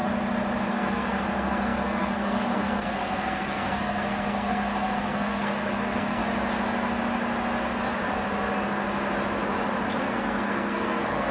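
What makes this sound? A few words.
ventilation fan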